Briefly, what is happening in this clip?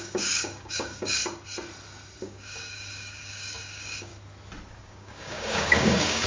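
Metal parts of a homemade rotary valve engine being handled.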